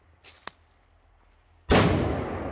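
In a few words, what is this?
firecracker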